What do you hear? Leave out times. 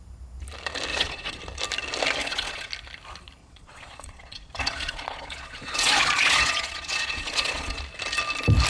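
Hands kneading and washing fresh butter in a bowl of ice water.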